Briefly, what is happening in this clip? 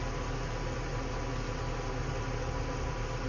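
Kitchen range hood fan running with a steady hum, over onions frying in a pan and a few faint spatula scrapes as they are stirred.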